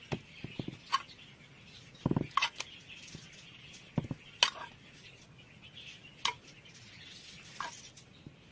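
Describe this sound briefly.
Metal spoon clinking and scraping as cooked mince filling is scooped from a pan and spread onto roasted eggplant halves in a glass baking dish: scattered light clicks with a few soft knocks.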